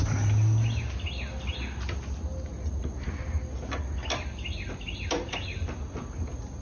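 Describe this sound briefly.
A few sharp clicks and knocks of metal parts and tools being handled on a Yamaha Kodiak 700 ATV's suspension during reassembly.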